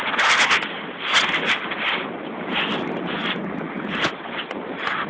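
Wind buffeting the microphone over water splashing beside a pedal boat, with many sharp crackles scattered through.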